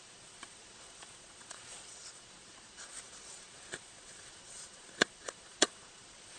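Small tin being handled in the hands: light rubbing and scraping with scattered sharp clicks, a few faint ones at first and three louder clicks close together a little after five seconds in.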